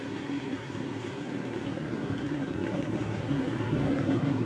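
Engine of a modified Daihatsu-based off-road trial vehicle running under load as it drives through deep mud, growing steadily louder as it comes closer.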